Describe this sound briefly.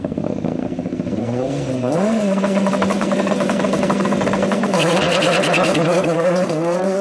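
Kit-Car and S1600 rally car engines revving hard.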